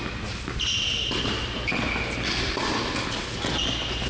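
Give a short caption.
Tennis rally.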